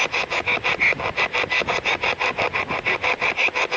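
Spirit box sweeping through radio stations, giving a rapid, even chopping of static at about eight bursts a second.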